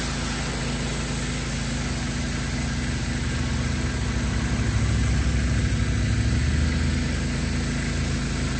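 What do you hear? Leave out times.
Pressure washer running steadily: a constant motor hum under the hiss of the water jet rinsing foam off car paint.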